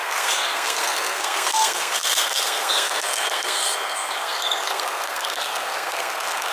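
Outdoor ambience: a steady soft hiss with scattered faint bird chirps, and a few brief clicks about one and a half seconds in.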